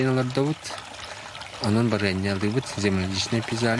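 A man speaking in three short phrases over a steady trickle of water from a small tiered garden fountain.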